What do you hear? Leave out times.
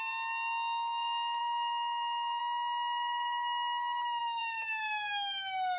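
A siren sounding at a steady high pitch.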